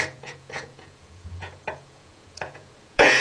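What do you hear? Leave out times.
Short, irregular puffs of strained breath from a person squeezing a raw egg hard in the fist.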